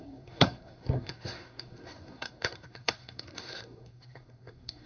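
Clear photopolymer stamps being handled, peeled off and stuck onto an acrylic stamping block and a clear plastic stamp sheet: scattered light plastic clicks and taps, with a brief rustle about three and a half seconds in.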